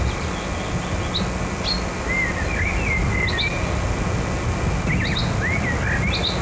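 Small birds chirping in short, scattered calls, several at a time, over a low steady rumble of outdoor background noise.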